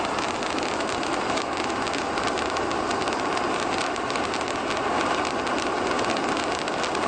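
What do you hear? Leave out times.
Handheld fountain firework burning.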